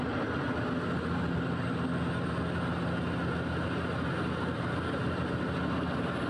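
Heavy goods truck driving along the road: its diesel engine running steadily with a low hum under loud, even road and wind noise.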